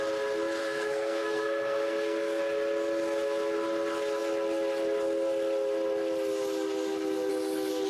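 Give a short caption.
Steam locomotive whistle blowing one long, loud chord of several tones together.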